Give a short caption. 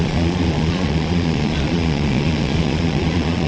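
A passenger ferry's engines droning steadily, heard from the open deck, over a constant rush of wind and churning water.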